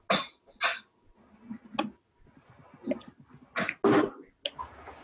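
Scattered short knocks and taps of things being handled in a kitchen, heard over a video call, with the loudest knock about four seconds in.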